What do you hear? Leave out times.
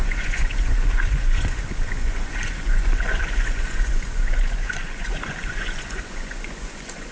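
Kayak paddle strokes dipping and dripping on calm water at an irregular, unhurried pace, over a steady low rumble of wind on the microphone.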